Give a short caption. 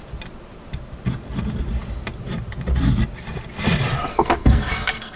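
Hands handling a 3D-printed plastic excavator bucket on a wooden bench: faint rubbing and scraping of plastic, with scattered light clicks and knocks as parts are set down and pressed together.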